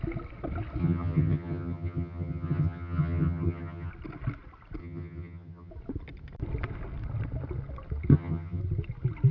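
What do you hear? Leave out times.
Muffled underwater sound heard through a submerged waterproof camera housing: water rumbling and swishing, with a few sharp knocks.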